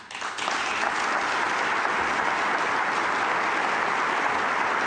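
Audience applauding: the clapping swells up over about the first second, then holds steady.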